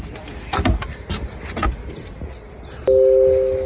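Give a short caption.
French bulldog's breathing and steps on the walkway, with scattered short clicks.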